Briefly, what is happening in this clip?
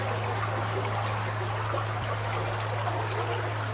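A shallow stream running over rocks, giving a steady rushing babble, with a steady low hum underneath.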